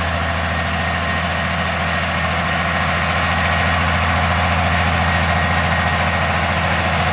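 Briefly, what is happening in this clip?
Komatsu D58P crawler bulldozer's diesel engine running steadily under load as the blade pushes a pile of dirt, a deep hum with a thin steady whine above it.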